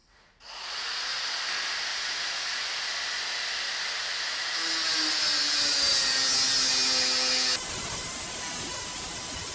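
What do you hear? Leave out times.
Handheld electric drill boring a hole through a small square steel plate.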